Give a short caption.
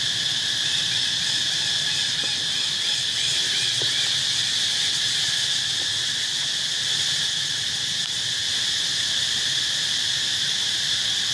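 Steady chorus of forest insects, a constant high-pitched shrill drone that does not let up.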